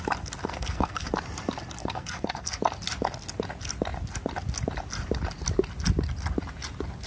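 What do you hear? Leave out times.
Dog licking an empty plastic food tray: a quick, irregular run of wet clicks from its tongue and snout against the plastic.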